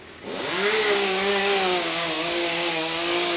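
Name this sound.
chainsaw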